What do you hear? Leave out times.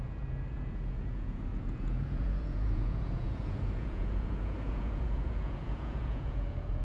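City road traffic: motor vehicles passing on the street, a steady low rumble of engines and tyres.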